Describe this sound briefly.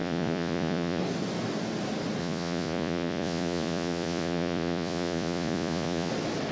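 Automatic marble spray-painting machine running: a steady, loud mechanical noise with a low hum underneath.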